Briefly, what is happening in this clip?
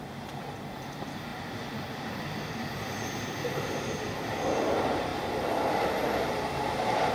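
Electric commuter train running past on the tracks close by, with rumble and wheel noise.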